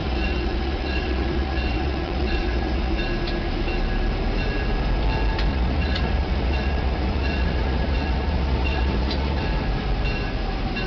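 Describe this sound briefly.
Diesel locomotive running, heard from its cab platform as it rolls along the track: a loud, steady engine hum.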